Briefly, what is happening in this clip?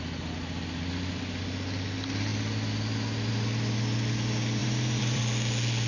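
International Harvester Turbo tractor's diesel engine at full throttle pulling a weight-transfer sled.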